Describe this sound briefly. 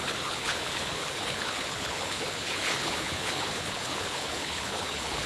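Steady hiss of light rain falling on the leaves and the pickup.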